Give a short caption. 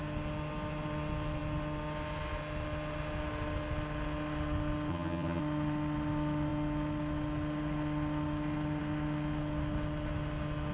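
Radio-controlled model plane's motor and propeller running at a steady pitch in flight, heard from a camera mounted on the plane, with wind rushing over the microphone.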